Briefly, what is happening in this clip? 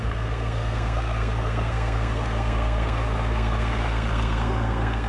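Heavy diesel engine of earthmoving machinery running steadily at a low, even pitch.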